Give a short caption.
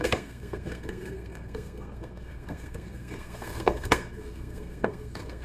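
Trading-card box and packs being opened by hand: wrappers crinkling and tearing.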